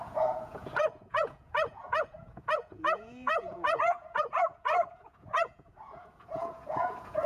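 Dog yipping in quick short yelps, about a dozen at two or three a second, stopping about five and a half seconds in, with a lower whine partway through: excited over a dead bird.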